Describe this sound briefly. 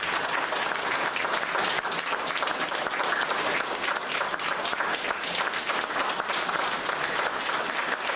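Audience applauding steadily, a dense patter of many hands clapping.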